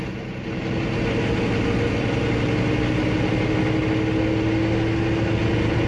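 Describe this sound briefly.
Volvo B9R coach's diesel engine running under way, heard from inside the passenger saloon over road and body rumble.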